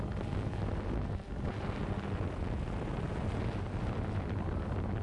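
Small camera drone hovering low: a steady rushing of propeller wash and wind on its microphone, over a constant low hum of the motors.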